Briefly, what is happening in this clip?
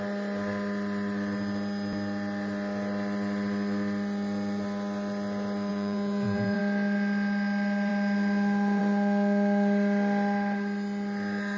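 Snapmaker CNC spindle running at steady speed with a whine, milling isolation traces through the copper of a copper-clad circuit board.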